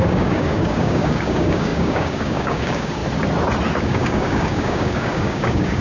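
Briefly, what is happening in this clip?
Storm-force wind and driven rain buffeting a phone microphone.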